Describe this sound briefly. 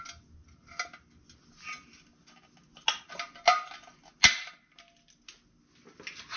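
Metal clinks and sharp clicks as a golf cart engine's fan housing and screen are handled and worked on.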